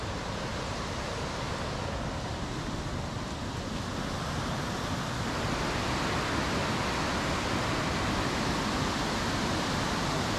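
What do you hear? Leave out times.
Steady rush of fast-flowing white water from a river or falls, an even hiss that holds level throughout.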